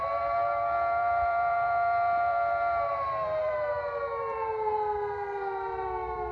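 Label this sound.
siren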